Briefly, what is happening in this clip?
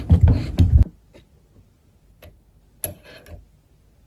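A hand-cranked drill boring into a pine board.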